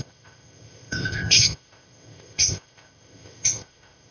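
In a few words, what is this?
hanging parrot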